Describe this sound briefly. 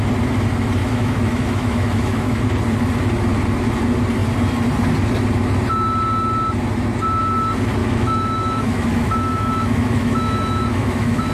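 CAT mini excavator's diesel engine running steadily as it tracks up a steep loading ramp.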